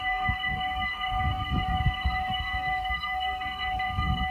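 Dutch level-crossing warning bells ringing continuously in a fast, even stream of high metallic tones, sounding while the half-barriers are down for an approaching train. An irregular low rumble runs underneath.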